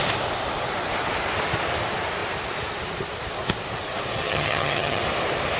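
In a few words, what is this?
ocean surf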